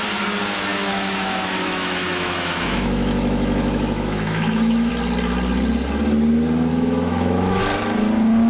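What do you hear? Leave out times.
Toyota 4A-GE twin-cam four-cylinder with individual throttle bodies and short 3D-printed velocity stacks, running on a dyno.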